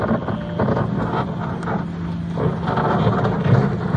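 Excavator's diesel engine running steadily, with irregular scraping and clatter as the mud-laden bucket is tipped down onto gravel.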